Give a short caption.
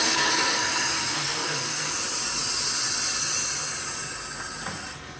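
Nomura NN25 sliding-head CNC lathe cutting a part under flood coolant: a steady machine hum with coolant spraying.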